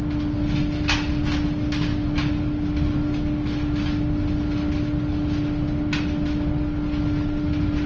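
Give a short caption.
5000 kW biomass sawdust burner firing a long open flame: a steady hum with a dense low rushing noise from the flame, and scattered sharp clicks.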